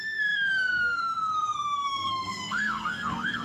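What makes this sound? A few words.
siren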